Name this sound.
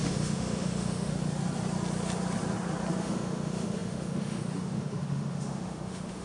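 engine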